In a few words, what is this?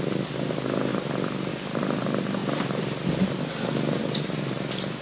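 cat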